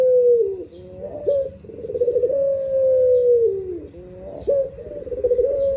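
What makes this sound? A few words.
dove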